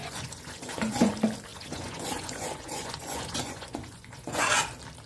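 Metal spatula stirring thick curd-and-masala gravy in a kadhai, scraping through it, with a few light knocks against the pan about a second in and a short louder scrape near the end.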